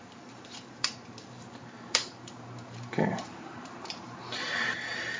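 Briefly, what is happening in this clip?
Plastic drive tray of a Synology DS220+ NAS clicking and snapping as it is pressed onto a 3.5-inch hard drive: a scattered series of sharp ticks.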